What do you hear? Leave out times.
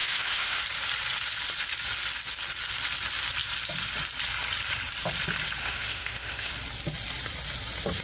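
Fried rice sizzling in a nonstick pan as it is stirred and turned with a wooden spatula, with a few sharp knocks of the spatula against the pan.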